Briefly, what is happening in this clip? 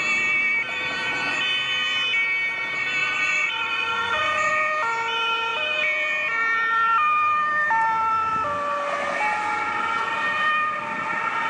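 Several German police two-tone sirens (Martinshorn) from a convoy of police vans sound at once, their alternating high-low notes overlapping out of step, over traffic noise.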